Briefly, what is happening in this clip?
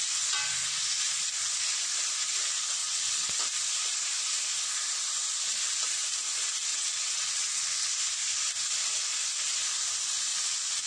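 Chopped green beans frying in hot oil in a metal kadai, a steady sizzle, as a metal spatula turns them.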